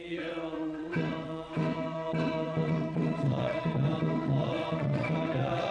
Istanbul, Muammer Karaca Theater, Sufi Group of Istanbul Galata Mevlevileri
Beyoğlu/Istanbul Province, Turkey, 8 October 2009, 14:48